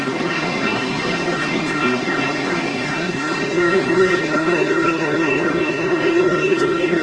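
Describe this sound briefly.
Union Pacific diesel locomotives approaching with their rumble building.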